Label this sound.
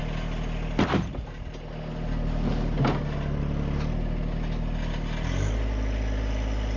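tractor engine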